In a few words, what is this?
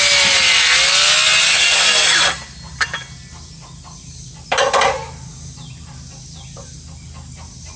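saw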